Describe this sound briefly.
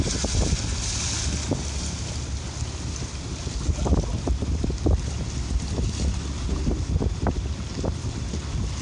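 Fishing boat's engine running steadily under way, with wind on the microphone and water moving along the hull.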